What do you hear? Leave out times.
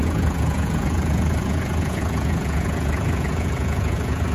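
An engine idling steadily, a low, even hum with no change in speed.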